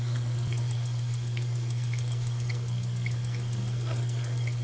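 Logan 922 metal lathe running as it turns a brass cap on a bolt end. Its motor and drive give a steady hum with a light, regular ticking about three times a second.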